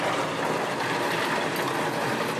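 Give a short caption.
A drum concrete mixer running steadily and loudly, its engine going as the turning drum tumbles the concrete mix of gravel, sand and cement.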